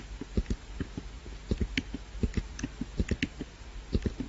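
Light, irregular clicks of a computer keyboard and mouse, a few a second, as letters are typed into spreadsheet cells.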